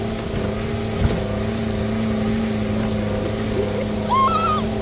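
Open off-road jeep's engine running steadily under load while it carries passengers up a forest track. A single knock sounds about a second in, and a short high rising cry near the end.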